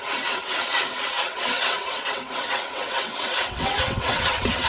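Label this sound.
corn roasting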